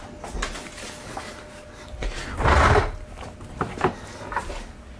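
Fridge door pulled open with one dull thump about halfway through, followed by a few light knocks.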